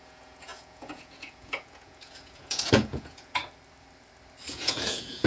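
Small clicks and taps of needle-nose pliers working at a stubborn lens retaining clip on a 1971 Mustang instrument cluster, with a sharper knock about three seconds in and another near the end.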